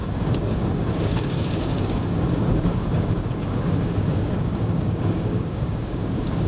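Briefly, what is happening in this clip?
Extreme wind buffeting the microphone: a steady, dense low rumble.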